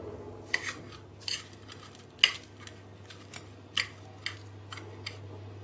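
A metal fork clinking against the bowls, about eight sharp, unevenly spaced taps, as egg-dipped chicken strips are lifted out and turned in crushed potato-chip crumbs.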